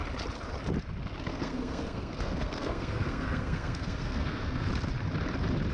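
Wind buffeting a GoPro's microphone during a fast mountain-bike descent, over the rumble of knobby tyres on a dirt trail and short rattles and knocks from the bike over rough ground.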